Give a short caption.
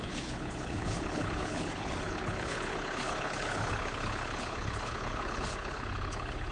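A van's engine idling steadily while a snow brush sweeps thick snow off the van's windscreen and roof in repeated scraping strokes.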